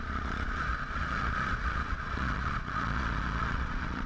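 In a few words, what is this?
motorcycle engine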